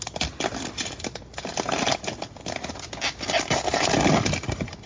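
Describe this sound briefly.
Foil wrapper of a Panini Select basketball card pack being torn open and crinkled by hand.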